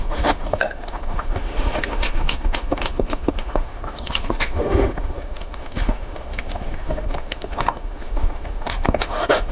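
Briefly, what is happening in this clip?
Close-miked eating: chewing with many sharp wet mouth clicks, and a few longer slurps from a spoon at intervals.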